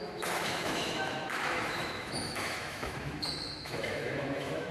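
Badminton rackets striking a shuttlecock in a doubles rally, about one hit a second, echoing in a large hall. Short high squeaks from shoes on the court floor follow some of the hits.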